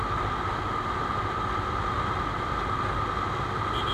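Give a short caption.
Benelli TNT25 motorcycle riding at highway speed, about 100 km/h. A steady rush of wind and road noise sits over the single-cylinder engine's running note and a steady whine.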